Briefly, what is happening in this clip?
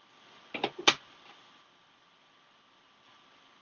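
Trading cards and plastic card holders handled on a tabletop.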